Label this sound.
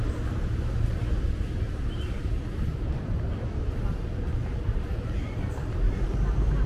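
street traffic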